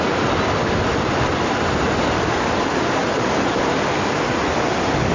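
River rapids rushing steadily over and between lava-rock boulders, an even hiss of white water.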